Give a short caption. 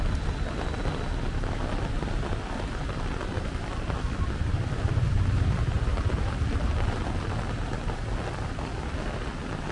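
Heavy rain pouring steadily.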